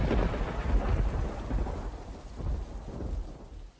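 Thunder with rain: a loud low rumble that swells several times and slowly fades over a hiss of rain, then cuts off suddenly at the end.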